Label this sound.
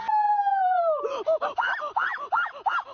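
goose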